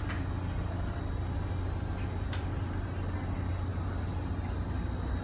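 Steady low drone of the ferry's engines and machinery heard inside the ship's passenger lounge, with a single click about two and a half seconds in.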